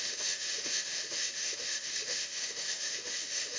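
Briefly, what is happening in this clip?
Coil winding machine spinning an output transformer bobbin, laying copper magnet wire.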